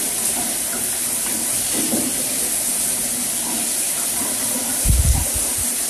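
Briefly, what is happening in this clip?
Steady hiss of running water.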